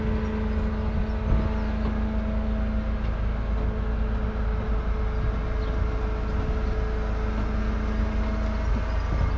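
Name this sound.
tow truck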